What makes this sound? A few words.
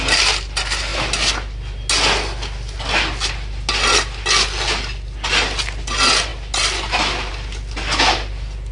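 trowel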